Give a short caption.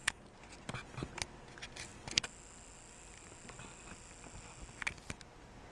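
A handful of sharp, faint clicks and taps from a video camera being handled and zoomed in, over low background hiss.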